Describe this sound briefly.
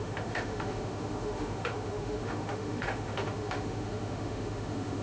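Small metal camera parts clicking and tapping as a Ricohflex TLR lens assembly is threaded in and turned by hand. About a dozen short, irregular clicks sound over a faint steady hum.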